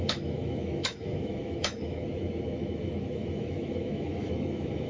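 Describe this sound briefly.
Hand hammer striking a punch held on a glowing block of wrought iron on a steel anvil, in separate sharp metallic blows.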